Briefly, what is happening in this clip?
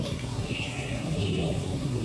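Several birds chirping and trilling in short repeated phrases over a steady low rumble.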